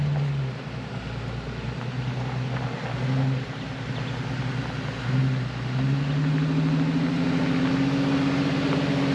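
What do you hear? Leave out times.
Jeep Wrangler engine pulling the vehicle slowly up a rutted dirt trail.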